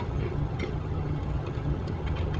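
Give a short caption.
Scattered small clicks and ticks of hands and a screwdriver working on the metal lamp housing of a Super 8 film projector, loosening it.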